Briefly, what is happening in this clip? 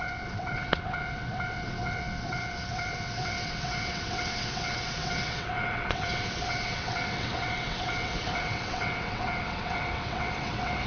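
Japanese railway level-crossing warning bell ringing in a steady, rapid on-off pattern, over a hiss of train and rail noise. A couple of sharp single clicks.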